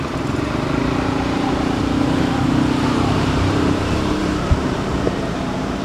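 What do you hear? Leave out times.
A small engine running steadily.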